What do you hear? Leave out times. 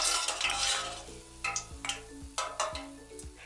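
Pineapple panikeke (Samoan doughnut balls) sizzling as they deep-fry in hot oil, with many sharp clinks and scrapes of a wire spider skimmer against the metal pot as the fried balls are scooped out.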